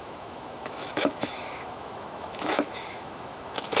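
Knife slicing an onion on a wooden cutting board: three sharp knocks of the blade striking the board, a little over a second apart.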